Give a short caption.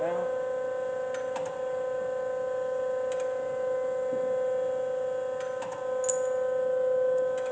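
Doall D-6 hydraulic surface grinder running with its spindle and hydraulics on and the table feeding back and forth: a steady hum with one strong tone and several fainter ones above it.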